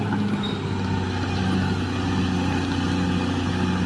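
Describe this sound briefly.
Caterpillar D6R XL crawler bulldozer's diesel engine running under load as the machine drives along a dirt track.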